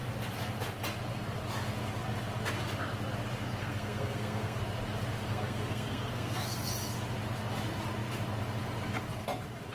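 Steady low mechanical hum of kitchen equipment, with scattered light clicks of a knife against a plastic cutting board as raw fish is sliced, and a brief hiss about six and a half seconds in.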